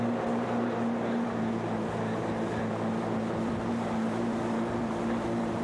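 Ski tow boat's engine running at a steady pitch, heard from on board. Over it is the rushing of the churned wake and spray.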